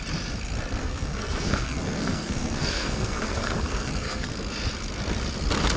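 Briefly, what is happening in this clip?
Giant Reign mountain bike riding fast down a dirt singletrack: tyres rolling over the packed trail, the bike rattling, and wind buffeting the helmet-camera microphone, all blending into a steady rush.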